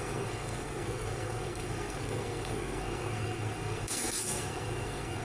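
Steady low background hum in a kitchen, broken about four seconds in by a brief clatter of a utensil against an aluminium cooking pot.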